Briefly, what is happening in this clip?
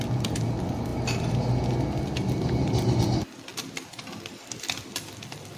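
An egg frying in oil in a pan, sizzling and crackling.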